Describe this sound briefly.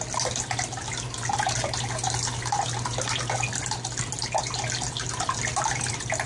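Small stacked-rock garden fountain: water trickling and splashing steadily, with a constant patter of drips over a steady low hum.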